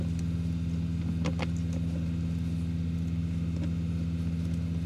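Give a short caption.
Truck engine idling with a steady low hum.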